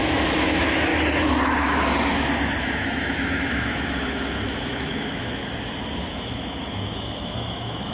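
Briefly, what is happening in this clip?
A vehicle passing close by.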